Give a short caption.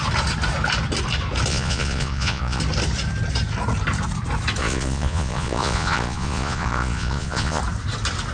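A dog panting and whining faintly over a low steady hum.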